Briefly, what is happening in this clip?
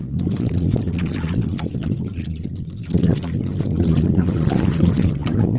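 Uneven low rumble of wind buffeting the microphone and water lapping against a small outrigger fishing boat, with a few faint knocks from the hull.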